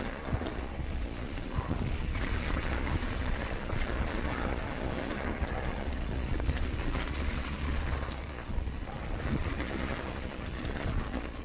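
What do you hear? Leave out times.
Mountain bike descending a dirt trail at speed: wind rushing over the microphone, with the tyres rolling on the dirt and the bike rattling over bumps.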